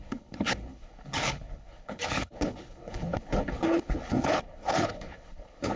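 Rocket stove riser's sheet-metal outer skin being worked loose and pulled off over its insulation: irregular scraping and rubbing of metal, with small knocks.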